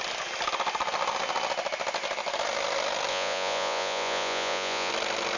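Electric hand mixer running steadily, its beaters whipping cream in a plastic bowl. It gets louder about half a second in.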